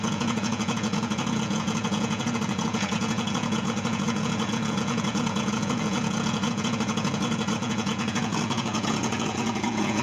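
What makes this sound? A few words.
outboard motor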